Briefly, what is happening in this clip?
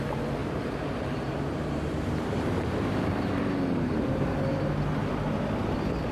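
Road traffic: cars driving one after another across a railway level crossing, engines and tyres passing close by, with a few short sharp knocks.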